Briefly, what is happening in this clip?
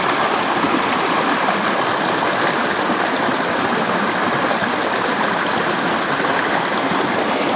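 Shallow rocky stream rushing steadily over and between stones.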